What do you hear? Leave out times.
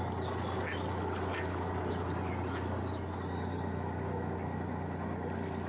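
A narrowboat's diesel engine runs steadily as the boats pass close by.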